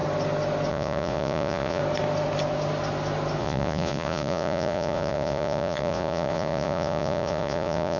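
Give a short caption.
A kitten pouncing at and batting a rubber balloon: scattered thumps and taps.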